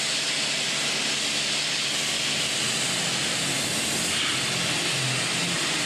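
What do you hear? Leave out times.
Pressure-washer jet spraying water onto steel machinery.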